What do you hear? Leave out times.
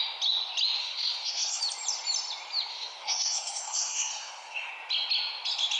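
Chorus of several songbirds singing and chirping over one another in quick, overlapping high phrases and trills, over a steady faint background hiss.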